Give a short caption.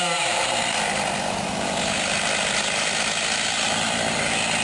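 Two-stroke chainsaw cutting into a tree trunk during a felling cut. The engine revs rise and fall again and again as the throttle is worked.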